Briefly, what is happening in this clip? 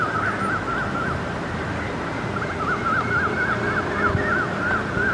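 A bird calling in two long runs of quick, rising-and-falling warbling notes, with a brief pause between them.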